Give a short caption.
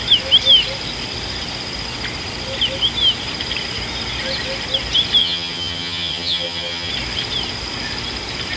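Wild birds chirping.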